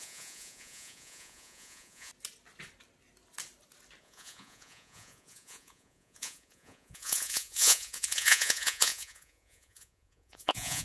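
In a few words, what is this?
knife chopping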